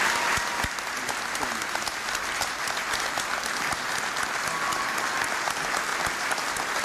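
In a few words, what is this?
applause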